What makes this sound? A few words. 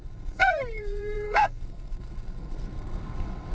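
hog call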